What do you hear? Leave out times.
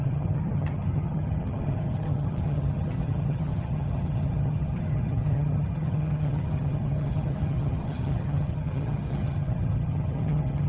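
Boat engine running steadily: an unbroken low rumble with a faint steady whine above it.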